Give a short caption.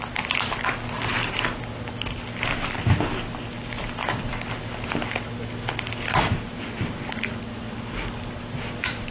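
Hands squeezing pink slime and stuffing it into a latex balloon: irregular sticky clicks and crackles from the slime, with a faint steady hum underneath.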